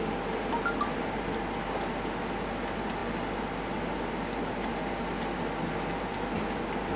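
Young hedgehogs lapping and licking milk from a plastic bowl: a steady, even patter of many small wet licking sounds.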